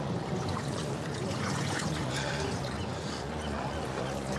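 Lake water sloshing and dripping as a soaked blanket is hauled out by hand, over a steady low drone, with a single light click about two seconds in.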